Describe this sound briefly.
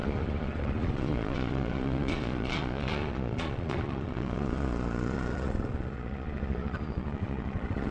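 Small tractor's engine running steadily on the move.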